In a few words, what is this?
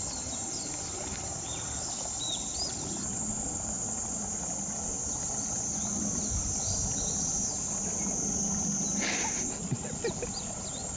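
insects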